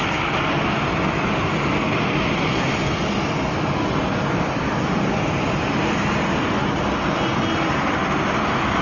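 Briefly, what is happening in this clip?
Jet engine noise from a Boeing 737-800's CFM56-7B turbofans, a steady, even noise as the airliner touches down and rolls out along the runway.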